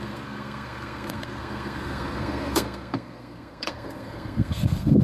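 Sanyo EF-12SP 12-inch table fan running, with a steady motor hum and an even rush of air from the blade. A few sharp clicks come through, and near the end there is a quick run of louder low knocks.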